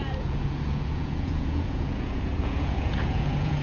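Cars driving slowly past at close range, a steady low engine hum and road rumble, with brief faint voices.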